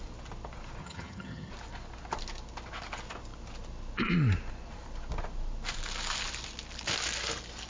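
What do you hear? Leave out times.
Hands opening a cardboard trading-card hobby box and pulling out its packs: plastic wrapping and cardboard crinkling and tearing, with small clicks of handling.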